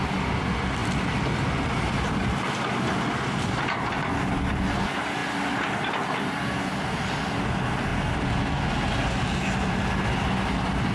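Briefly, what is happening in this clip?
Diesel engines of Kobelco hydraulic excavators running steadily as they dig wet mud.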